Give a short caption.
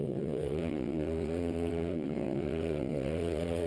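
Kawasaki KLX pit bike's single-cylinder four-stroke engine heard from onboard while racing, its revs rising and falling over and over as the rider opens the throttle out of corners and backs off into them.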